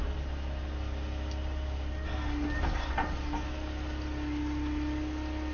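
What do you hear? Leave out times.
Doosan excavator's diesel engine running steadily under load while digging.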